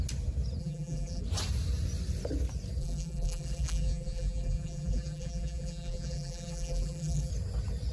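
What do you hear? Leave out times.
Pond-side ambience.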